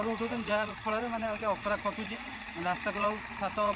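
A man speaking in a conversational voice, with a steady low hum beneath.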